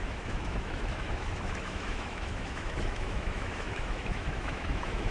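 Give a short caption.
Steady wind buffeting the microphone over a constant wash of sea water, a low rumble with a hiss above it.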